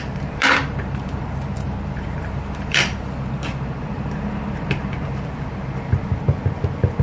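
Craft supplies being handled on a table: a few sharp clicks and rustles, the loudest about a second and two and a half seconds in, then a run of light taps near the end, over a low steady hum.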